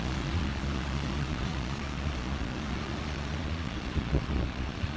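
Train of heritage wooden sleeping-car carriages rolling past, a steady low rumble of wheels on rails with a couple of faint knocks about four and a half seconds in, and wind on the microphone.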